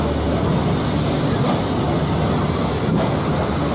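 Passenger train running along the track, heard from an open coach window: a steady noise of wheels on rail and rushing air, with one short knock about three seconds in.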